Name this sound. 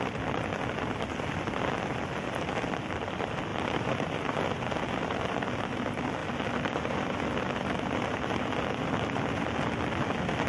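rain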